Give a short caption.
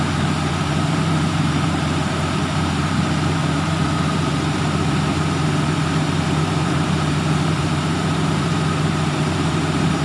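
Engine of a truck-mounted boom lift running steadily at idle, powering the lift's hydraulics while the basket is raised.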